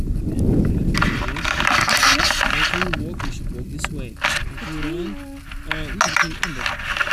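Talking close to the microphone during a briefing, with wind buffeting the microphone at first. Noisy rustling and handling scrapes come about half a second in, and a couple of sharp clicks follow later.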